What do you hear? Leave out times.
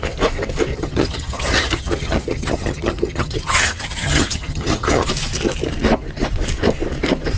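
Close-miked eating of crispy-skinned chicken: bites and steady chewing crunch through thin, crisp skin.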